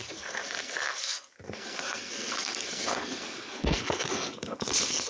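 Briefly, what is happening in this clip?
Camera handling noise: clothing rubbing and brushing over the microphone.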